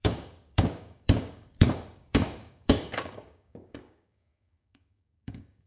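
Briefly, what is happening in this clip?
Hammer blows breaking apart scrap quick-connect fittings: a few light clicks.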